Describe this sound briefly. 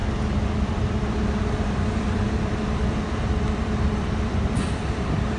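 Steady low engine rumble with a constant hum, from a running vehicle nearby, broken by a couple of sharp clicks.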